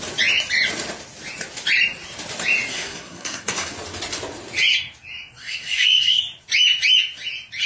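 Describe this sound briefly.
A flock of cockatiels calling.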